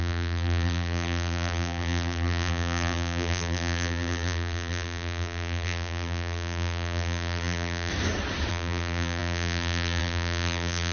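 Freight train cars rolling past, their steel wheels running on the rails with a steady low rumble and a few clicks.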